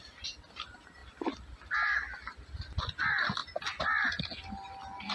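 A crow cawing three times, short harsh calls about a second apart.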